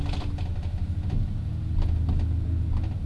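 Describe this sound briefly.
Alexander Dennis Enviro400 double-decker bus driving along, heard from inside.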